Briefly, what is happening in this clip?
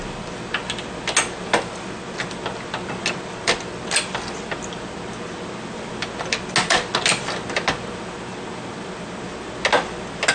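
Metal clicks and clacks of a MEC 650 shotshell reloading press worked by hand as a shell goes through to the crimp.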